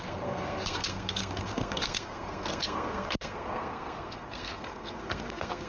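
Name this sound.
bird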